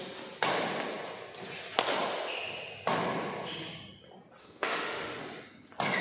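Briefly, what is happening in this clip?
Badminton rally.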